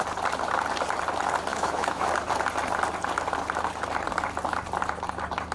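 Crowd applauding: many hands clapping in a dense, even patter, with a steady low hum beneath.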